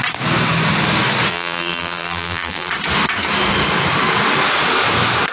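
Pneumatic staple gun firing staples into black leatherette upholstery, a few sharp shots spaced through, over a steady mechanical hum.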